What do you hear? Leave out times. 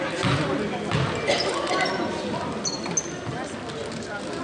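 Basketball bouncing on a hardwood gym floor: a handful of single, spread-out bounces, as at the free-throw line, over the murmur of voices in the gym.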